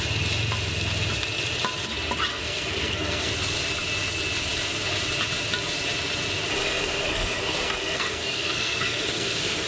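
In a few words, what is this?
wok frying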